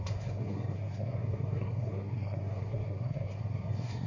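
Steady low hum, with faint rustles and a few light clicks of clear plastic as a trading card is slipped into a soft sleeve and a rigid plastic case.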